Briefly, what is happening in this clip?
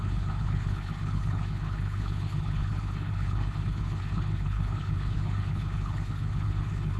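Heavy construction-machine diesel engine running steadily at a constant low speed, a deep even drone with no revving.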